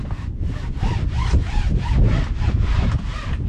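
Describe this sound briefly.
A brush scrubbing back and forth over a boat's non-skid deck during a wash, in quick repeated strokes.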